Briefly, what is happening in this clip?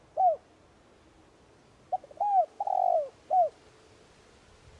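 Spotted dove cooing.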